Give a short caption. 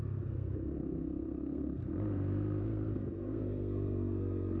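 Small Honda dual-sport motorcycle engine running under way, its pitch shifting with the throttle.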